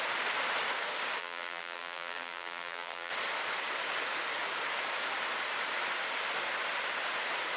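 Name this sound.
waterfall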